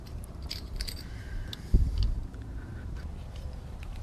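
Floor caps being pressed by hand into the holes of a camper van floor panel: faint handling noise and a few small clicks, with one dull thump about halfway through.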